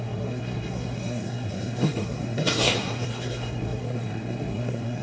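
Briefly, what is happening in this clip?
Steady hum of a commercial kitchen's exhaust hood and equipment.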